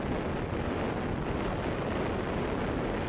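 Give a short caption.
Supercharged, cammed 5.7 Hemi V8 of a 2011 Ram 1500 R/T at full throttle on a drag-strip pass, buried in heavy wind rush on an outside-mounted microphone.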